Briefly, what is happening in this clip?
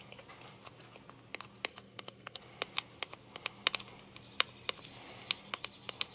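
Plastic scraper card rubbing and clicking over vinyl transfer paper on a plastic disc golf disc as air bubbles are pressed out.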